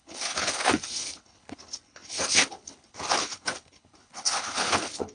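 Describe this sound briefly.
Packing tape on a cardboard shipping box being slit with scissors and pulled open, in about seven short bursts of tearing and scraping noise.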